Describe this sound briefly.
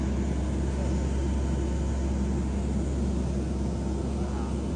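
Steady aircraft cabin drone from the engines and rushing air, heard from inside the plane.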